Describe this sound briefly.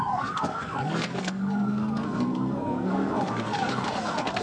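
Police car sirens during a slow-speed pursuit.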